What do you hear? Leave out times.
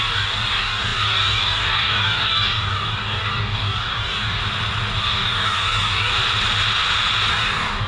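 Wind noise from the airflow past a paraglider pilot's camera in flight, steady, with several swells where it grows louder.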